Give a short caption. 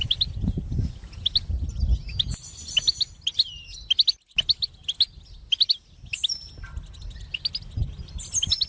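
European goldfinch singing.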